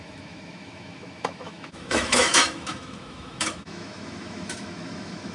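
Kitchen utensils clattering against dishes over a steady low hum. There is a single knock about a second in, a loud burst of clatter one and a half to two and a half seconds in, then a few more single knocks.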